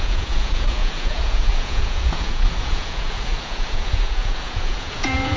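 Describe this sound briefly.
Wind buffeting a handheld camera's microphone: a loud, uneven rushing noise, heaviest at the bottom.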